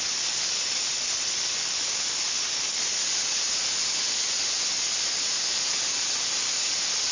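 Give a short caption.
Vibratory bowl feeder running with tear-gas cartridge parts in its steel bowl.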